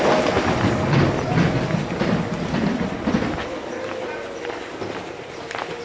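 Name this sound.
motorcycle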